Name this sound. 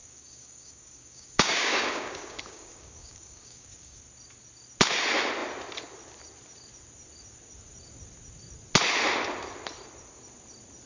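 revolver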